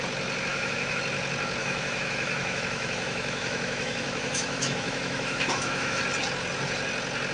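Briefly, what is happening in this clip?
JCB backhoe loader's diesel engine running steadily under working load while its bucket digs and loads broken road concrete. Scattered knocks and clanks of bucket and rubble come through.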